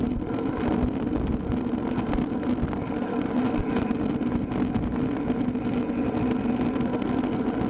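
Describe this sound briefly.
A vehicle engine running steadily at a constant speed, a continuous hum with noise under it and no change in pitch.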